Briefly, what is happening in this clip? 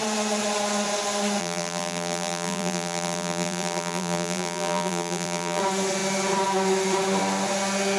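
Electric random orbital sander running steadily against cedar posts: a steady motor hum with a rasping sanding hiss.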